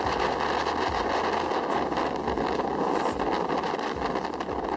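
Small open motorboat under way at speed: a steady engine drone under the rush of water along the hull and wind on the microphone.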